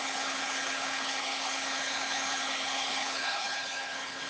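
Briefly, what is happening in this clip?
Handheld hair dryer blowing steadily, a continuous whooshing airflow with a steady motor hum.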